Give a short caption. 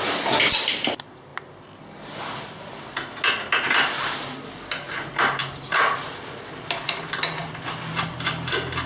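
Steel spanner clinking and ticking on the chain adjuster bolt and lock nut at the rear axle of a Honda CBF125.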